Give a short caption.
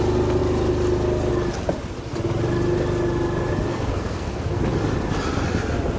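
A motor vehicle running with a low, steady rumble.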